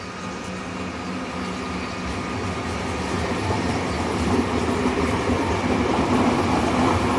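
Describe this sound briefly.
ÖBB Taurus electric locomotive and its train of passenger coaches passing by, the wheels running along the rails with a steady low hum.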